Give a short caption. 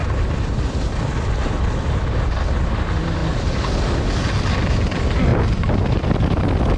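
Wind buffeting the microphone in a steady, loud rumble during a downhill ski run, over the hiss of skis sliding on snow.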